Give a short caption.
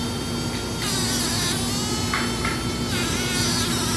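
A large fly caught in a spider's web buzzing its wings in bursts as it struggles, the buzz wavering up and down in pitch.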